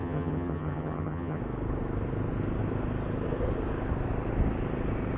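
Yamaha Byson motorcycle's single-cylinder engine running at a steady cruise, with wind and road noise over it.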